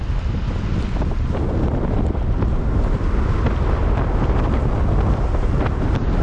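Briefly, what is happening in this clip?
Wind buffeting the microphone of a camera moving along a wet road: a steady, loud low rumble under a rushing hiss, with no break.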